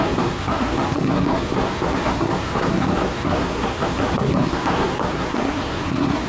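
Domestic cat purring, the rumble swelling in a slow rhythm about every second and a half, with soft ticks and two sharp clicks a little past halfway.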